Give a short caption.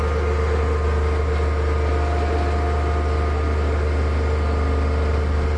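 Heavy engine of site machinery running steadily with a deep hum.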